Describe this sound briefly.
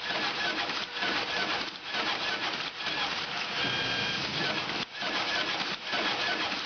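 Automatic business card cutter running.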